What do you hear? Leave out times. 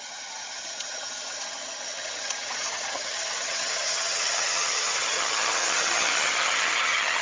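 Jeep Cherokee SUV driving past over a snowy dirt track.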